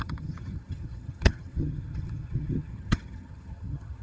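A quick run of clicks, then two sharp smacks about a second and a half apart, over a steady low rumble.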